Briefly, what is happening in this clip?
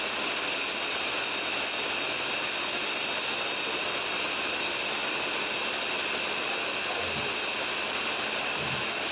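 Countertop blender motor running steadily, chopping a load of onions, ginger, garlic and habanero peppers into a paste: a continuous whir with a high whine on top.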